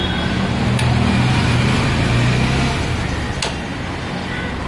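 Suzuki Gixxer SF start attempt on a discharged battery. A brief buzzing 'krr', which the owner puts down to the bike's voltage converter, cuts off, then a low rumble fades. A light click comes about a second in, and a sharper click about three and a half seconds in as the dashboard display blanks.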